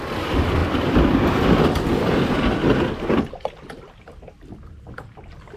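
Loud rushing wind noise on the microphone, which drops off suddenly about three seconds in. After that come light splashes and water lapping around the kayak.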